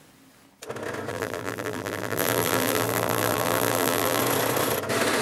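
Bench drill press switched on about half a second in, its motor spinning up and then running steadily with a low hum. A high whine joins about halfway through, with a short dip near the end, as the countersink is brought to the steel plate.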